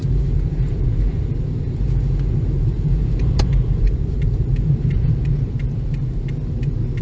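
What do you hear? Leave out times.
Road noise heard inside a moving car's cabin: a steady low rumble of engine and tyres on the road.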